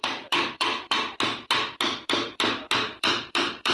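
Steady hammer blows, about three a second, on a piece of wood held against an electric water pump motor's rotor shaft, knocking the rotor out of the motor housing.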